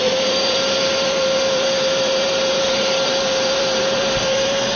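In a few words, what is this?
shop vac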